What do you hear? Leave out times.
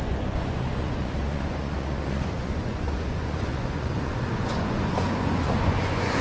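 Street traffic.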